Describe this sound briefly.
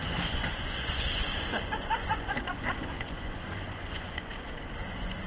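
Wind buffeting the microphone, with rustling and scraping as an open canoe is shoved down a grassy bank toward the river.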